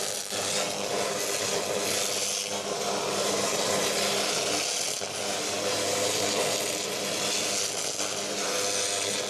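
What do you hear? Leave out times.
xTool MetalFab 1200-watt laser cleaning head at full power stripping paint off a steel car wing: a steady loud hiss and crackle over a constant low hum.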